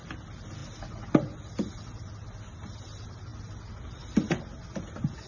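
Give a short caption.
Light taps and knocks of a fawn's hooves and a golden retriever's paws shifting on wooden deck boards, about seven in all.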